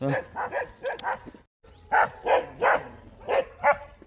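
Dogs barking, a string of short separate barks with a brief gap before the middle; the loudest barks come in the second half.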